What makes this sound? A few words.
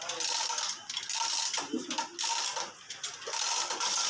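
chain hoist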